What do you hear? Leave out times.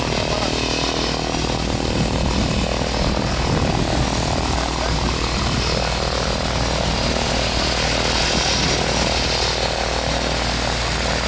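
Van's RV-10 light aircraft's piston engine running steadily, its propeller turning.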